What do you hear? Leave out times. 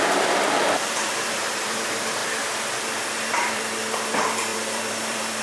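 Steady machinery noise in a rice-handling brewery.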